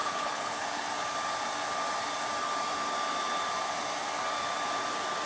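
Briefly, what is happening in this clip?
Hand-held hair dryer blowing steadily, with a thin whine over the rush of air.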